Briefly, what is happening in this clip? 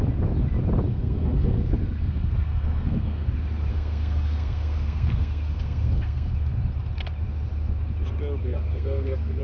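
Strong gusty wind buffeting the microphone: a constant heavy low rumble, with louder hissing gusts swelling in and out.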